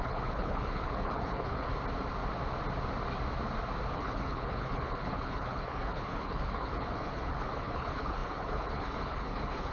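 Steady background noise, an even rushing hiss with a low hum under it, without distinct knocks or clicks.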